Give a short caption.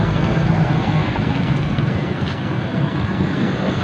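Steady low engine rumble of road traffic.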